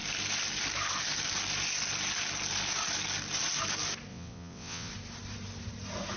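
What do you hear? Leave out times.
Crinkling and rustling from handling, over a steady low hum.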